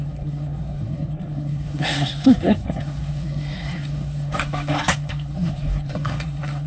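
Steady low electrical hum, with a short rustle of handling about two seconds in and a couple of sharp clicks around four and a half seconds in as figures and packaging are moved around a cardboard box.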